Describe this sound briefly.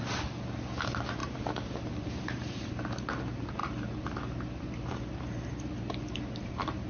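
A puppy chewing and biting on a chew stick.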